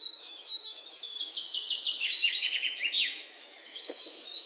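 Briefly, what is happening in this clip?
Birds singing.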